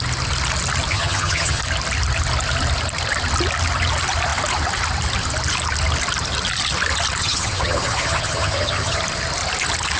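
Creek water trickling and running steadily around the wader, with a few small splashes and ticks at the surface.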